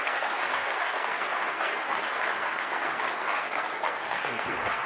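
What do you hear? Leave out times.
Audience applauding.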